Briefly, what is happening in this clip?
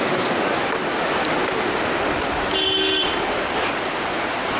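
Steady rush of floodwater released through a dam's spillway, churning the river below.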